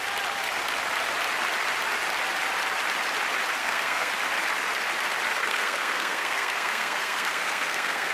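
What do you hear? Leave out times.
A large concert-hall audience applauding.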